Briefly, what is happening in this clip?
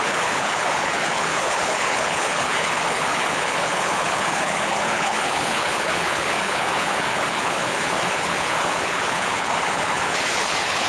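Gentle surf washing on a beach, a steady even hiss of water.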